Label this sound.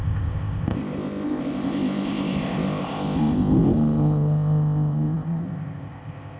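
car engine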